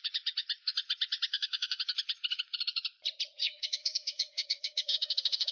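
Rapid pulsed chirring trill, about a dozen pulses a second, from a songbird-training (masteran) recording of calling insects and birds. About three seconds in the caller changes: a low steady hum starts underneath and the pulses go higher.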